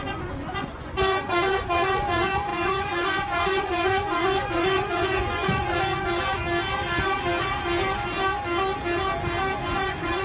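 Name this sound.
horn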